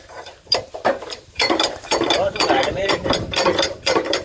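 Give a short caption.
Ratcheting clicks from a screw jack's handle being worked under a heavy truck, as the truck is jacked to deal with a broken leaf spring.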